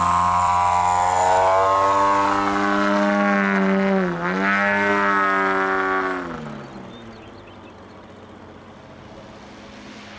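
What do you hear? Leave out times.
Engine and propeller of an AJ Laser 123 radio-controlled aerobatic plane at high power on its takeoff run and in flight.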